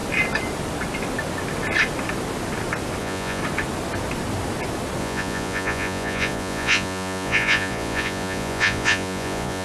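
Sparse, faint clicks and taps of steel parts being handled as green steel loader-arm plates are fitted onto their pins, with a few sharper metal clicks about six and a half and eight and a half seconds in.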